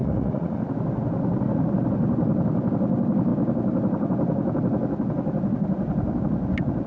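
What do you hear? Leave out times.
Tandem-rotor Chinook-type helicopter flying past, the rapid steady beat of its two rotors mixed with turbine noise.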